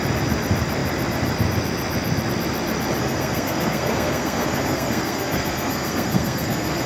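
Steady outdoor background noise: an even rush with faint, steady high tones above it.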